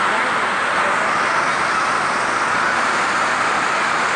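Heavy tropical rain falling in a steady, even hiss.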